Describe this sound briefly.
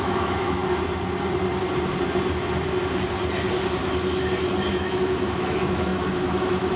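Lynx Blue Line Siemens S70 light rail car running at speed, heard from inside the passenger cabin. A steady rolling rumble with an even drive hum holds throughout.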